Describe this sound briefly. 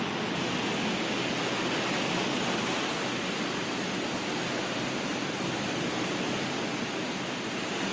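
Steady rush of ocean surf washing onto a beach, swelling and easing slowly.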